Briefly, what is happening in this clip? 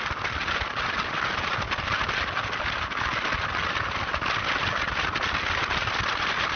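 Wind rushing and buffeting over a motorcycle-mounted camera microphone at highway speed, crackling, with a low rumble of engine and road underneath.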